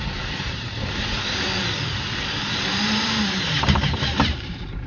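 Corded electric drill running for about five seconds, driving a screw through a metal hinge into a wooden door, its motor pitch sagging and recovering under load. A few short knocks near the end as it stops.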